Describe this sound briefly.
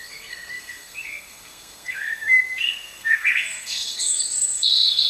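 Birds singing and chirping, several short whistled calls often overlapping, in bouts separated by brief quieter spells.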